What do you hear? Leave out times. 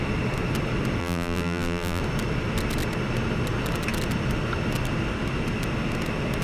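Steady road and engine noise of a car driving in traffic, heard from inside its cabin, with many short clicks over it.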